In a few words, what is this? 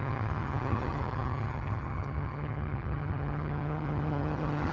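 wind, traffic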